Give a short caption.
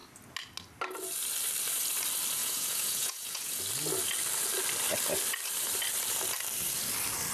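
Food sizzling in hot oil in a frying pan, stirred and scraped with a wooden spatula.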